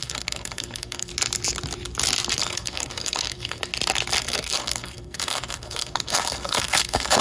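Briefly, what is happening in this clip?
Foil wrapper of a Topps Series 2 baseball card pack crinkling and being torn open by hand.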